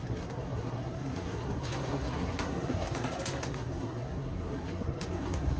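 Racing pigeons cooing in their loft over a steady low hum, with a few sharp taps or clicks in the middle of the stretch.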